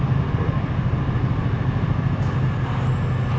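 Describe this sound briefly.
A steady low mechanical hum.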